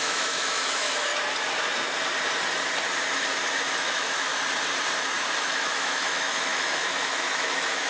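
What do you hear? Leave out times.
Acme-Gridley RA6 six-spindle automatic screw machine running, a steady mechanical whir with several steady tones from its spindles and gearing.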